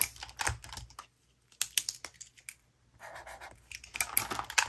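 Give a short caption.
Zebra Clickart retractable markers being clicked and handled in quick clusters of plastic clicks and taps, with short scratchy passages of a marker tip drawing swatch squiggles across paper.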